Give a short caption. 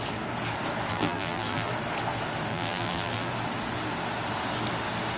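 Pit bull's collar tags jingling in quick, irregular clicks as she runs and plays, over a steady low hum.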